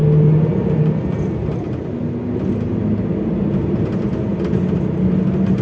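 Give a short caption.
Scania DC13 six-cylinder diesel engine of a Scania K360IB bus running under way, its pitch rising and falling several times as engine speed changes.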